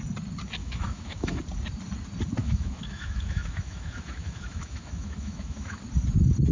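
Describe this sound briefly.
Hoofbeats of a ridden horse on a gravel arena, heard as scattered sharp ticks over a steady low rumble.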